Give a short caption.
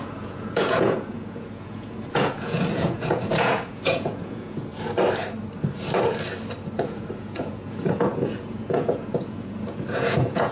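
Kitchen knife chopping raw pumpkin, sweet potato and carrot on a wooden chopping board.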